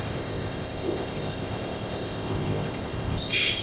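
Steady street traffic noise. About three and a half seconds in, a vehicle passes close with a swell of rumble and a brief high-pitched sound.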